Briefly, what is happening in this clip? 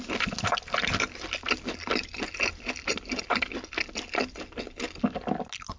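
Close-miked chewing of crispy honey-glazed fried chicken: a continuous run of small crunches and wet mouth sounds.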